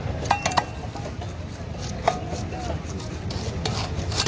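Rohu fish being cut on a boti, a fixed upright blade on a wooden base: a few sharp knocks and clicks, some with a brief metallic ring, two close together about half a second in and others later, over a steady low background rumble.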